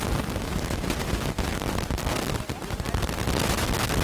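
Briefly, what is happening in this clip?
Plastic and foil snack packets crinkling and rustling as a hand moves them about in a cardboard box, close to the microphone.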